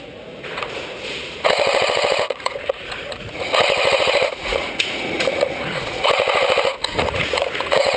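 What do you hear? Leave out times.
Airsoft electric guns firing in long full-auto bursts: a fast, even mechanical rattle of the gearboxes cycling and BBs going out.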